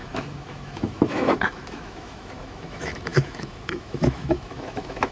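Scattered light clicks and taps of plastic being handled: the pink plastic grid grille of a nail dust collector being picked up and turned over, with a brief rustle.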